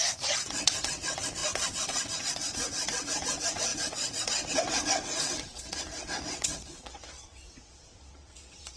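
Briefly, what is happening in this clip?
Hand hacksaw cutting through a small block of pine clamped in a vise, in fast, even back-and-forth strokes.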